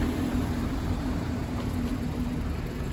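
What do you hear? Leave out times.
Cars driving past close by at low speed: steady engine hum with tyre and road noise.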